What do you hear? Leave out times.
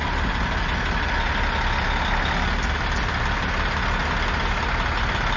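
Diesel semi truck running steadily at low speed as it pulls a lowboy trailer past, with a strong low engine hum.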